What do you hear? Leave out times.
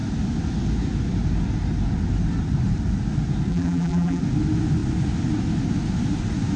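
Steady ambient din of a shopping mall: a continuous low rumble with a hiss over it and no single voice standing out.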